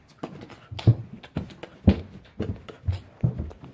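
Footsteps walking across a floor, about two steps a second, picked up by a hand-held phone.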